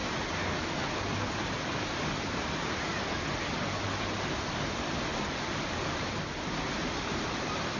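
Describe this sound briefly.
Steam locomotive's whistle sounding a chord in two blasts.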